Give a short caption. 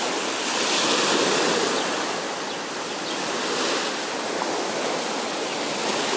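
Small Black Sea waves breaking and washing up on the beach.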